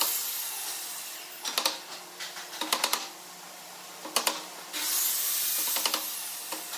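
Wooden mallet striking a chisel as it cuts butterfly-key mortises into a wooden slab: sharp knocks in short groups of a few quick blows, pausing near the end.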